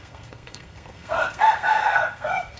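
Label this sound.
rooster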